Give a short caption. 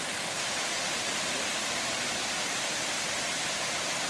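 Loud, steady rush of the Kravica waterfall.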